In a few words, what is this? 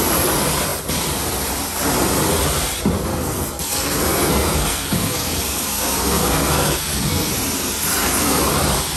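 carpet cleaner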